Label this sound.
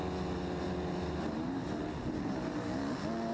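motocross bike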